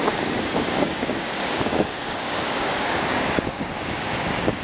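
Sea surf washing, with wind buffeting the microphone in irregular gusts. The hiss eases a little past halfway through.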